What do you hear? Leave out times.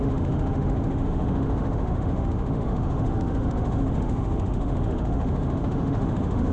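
Cabin noise of a Robinson R66 turbine helicopter in flight: a loud, steady rotor and engine drone with a constant low hum.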